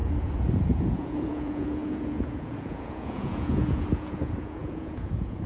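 Wind buffeting the microphone over outdoor traffic noise, with a steady hum that stops about five seconds in.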